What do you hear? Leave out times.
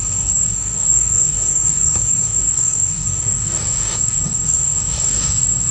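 Insects droning in a steady, high-pitched whine over a low, steady rumble.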